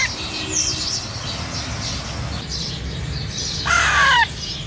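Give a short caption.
Baby Alexandrine parakeet calling.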